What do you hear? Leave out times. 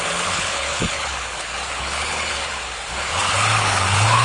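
Lada Niva engine revved hard with the wheels spinning and churning through deep snow.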